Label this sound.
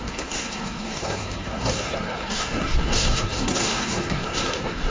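applause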